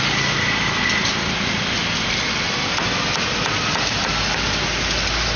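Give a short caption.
Steady din of street traffic with vehicle engines running, and a few faint scattered clicks.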